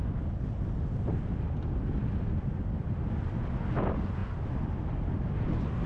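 Wind buffeting the microphone of a skier's camera during a downhill run, a steady loud rumble. The skis scrape briefly on packed snow about three and a half seconds in and again near the end.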